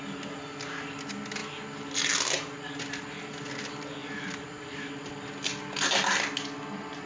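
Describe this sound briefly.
Enamelled copper wire being hand-wound onto a toroidal transformer core: a few brief rustling swishes as the wire is drawn through the core and pulled tight, over a steady low hum.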